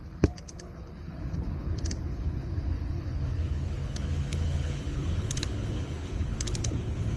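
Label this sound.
ratchet tool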